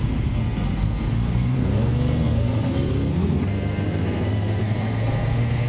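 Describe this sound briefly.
Sport motorcycle engines running through town at low speed, revving up and down over and over as the riders roll on and off the throttle and shift gears, over a steady low engine hum.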